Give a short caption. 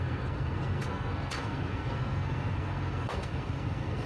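Steady low hum of a parked vehicle's engine idling, with a few sharp knocks now and then.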